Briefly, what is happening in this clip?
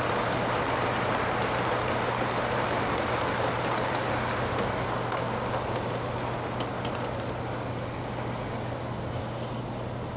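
O scale model passenger cars rolling on the layout's track: a steady rumble of metal wheels on rail with scattered clicks at the rail joints, over a steady low hum. It fades slowly as the train moves off.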